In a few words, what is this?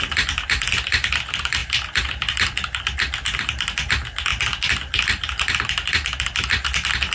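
mechanical keyboard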